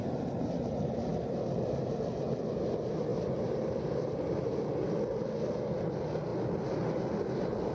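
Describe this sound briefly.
Homemade propane-fired foundry furnace running, its gas burner making a loud steady rushing noise with slow shifts in tone while lead melts in the crucible.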